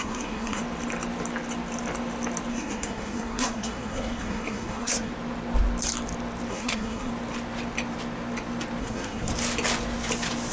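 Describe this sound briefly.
Close-miked chewing of a fast-food burger: many small wet mouth clicks and smacks over a faint steady hum.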